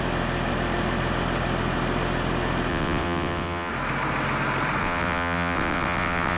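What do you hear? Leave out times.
Case IH MX240 tractor's six-cylinder diesel engine idling steadily.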